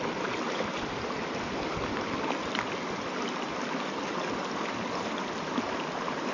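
Shallow trout stream running over a riffle and breaking around a fallen branch in the current: a steady rush of water.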